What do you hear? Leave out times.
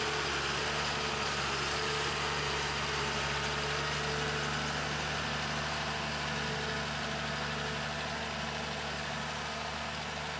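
John Deere forwarder's diesel engine running steadily as the tracked machine drives slowly, with a steady whine over the engine note.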